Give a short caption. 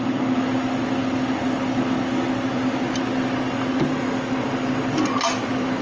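Steady electric hum of an Emery Thompson batch freezer.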